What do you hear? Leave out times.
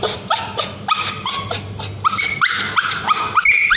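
Male Bichon Frise screaming and yelping in rapid, high-pitched cries, in distress as ointment is applied to its scabies-affected tail.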